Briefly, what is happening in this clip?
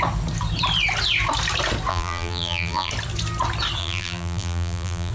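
Hands swishing and rinsing mushrooms in a plastic basin of water, with repeated small splashes and sloshing.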